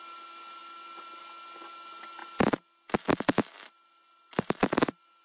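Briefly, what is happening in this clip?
Wire-feed (MIG/flux-core) welder tack-welding a steel angle-iron bracket: four separate bursts of crackling arc.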